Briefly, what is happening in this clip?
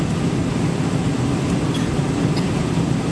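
Steady cabin noise of a Boeing 747-400 climbing out after takeoff, heard inside the cabin over the wing: the low, even hum of its four jet engines mixed with the rush of air past the fuselage.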